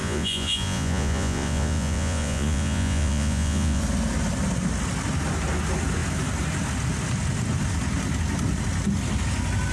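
Steady traffic and engine rumble heard from inside a moving vehicle on a wet road, with a brief high horn toot about half a second in.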